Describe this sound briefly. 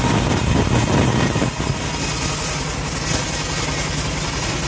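Homemade band sawmill running and sawing a teak log into planks: a steady, loud machine drone with the blade cutting through the wood. The sound shifts in character several times.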